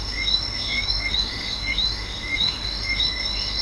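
Outdoor nature ambience of chirping animal calls, short chirps repeating about three times a second over a steady high-pitched trill and a low rumble.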